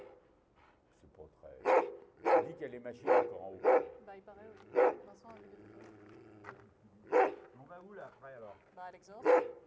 Largentière, France - Stupid dogs
Since years, there's dogs on this place. Since years, they don't recognize me and it's always the same, they yell ! This moment is a pure well-being ;-)
25 April 2016, 14:30